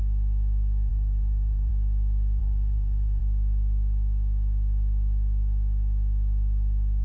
Poznan, living room - subwoofer
sounds of circuits of my 150W subwoofer. no audio source is connected to it. this is its heartbeat. recorder gain cranked up to pick up the vibrations.